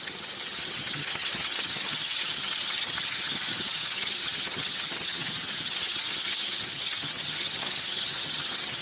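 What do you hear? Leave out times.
Chopped garlic and onions frying in hot mustard oil in a karahi: a loud, steady sizzle.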